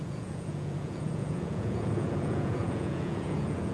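InterCity 125 diesel train running along a station platform: a steady low engine hum that slowly grows louder.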